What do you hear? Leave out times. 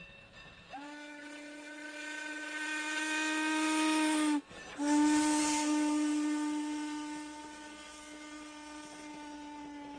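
Norfolk & Western No. 475's steam whistle, a 4-8-0 steam locomotive's, sounding long, long, short, long (the grade-crossing signal) as the engine passes close by, loudest as it goes past. Under the whistle the locomotive and its wooden passenger coaches rumble by on the rails.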